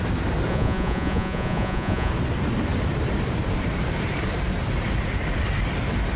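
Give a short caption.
Freight cars rolling past, wheels rumbling and clattering on the rails.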